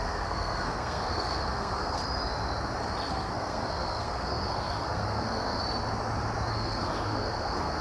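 Crickets chirping in the woods at dusk: a steady high insect trill with short chirps repeating roughly once a second over a constant hiss.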